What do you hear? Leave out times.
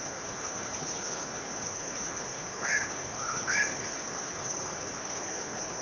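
Insects shrilling in one unbroken high-pitched drone.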